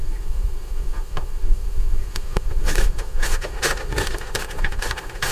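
Rapid, irregular clicking and ticking of a hand tool and metal parts as a combine header's float (height) sensor is fitted and fastened, thickening about halfway through, over a steady low rumble.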